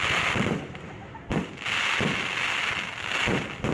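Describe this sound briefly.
Fireworks going off: ground fountains hissing and crackling as they spray sparks.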